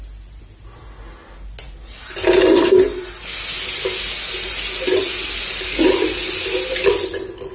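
Bathroom tap running into a sink for about four seconds, starting about three seconds in and stopping near the end. Just before it comes a short knock, the loudest moment.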